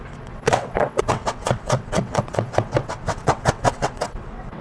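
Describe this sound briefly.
Chef's knife chopping ginger on a plastic cutting board.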